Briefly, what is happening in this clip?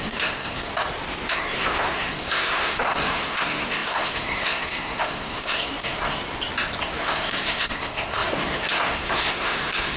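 Standard poodle chewing and gnawing at play: faint, irregular clicking throughout.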